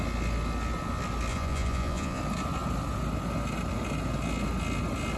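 A 4-ton central air conditioner's outdoor condensing unit running steadily, its compressor and condenser fan going together: a low hum with a steady high whine on top. The compressor, running without its hard-start kit, doesn't sound too healthy.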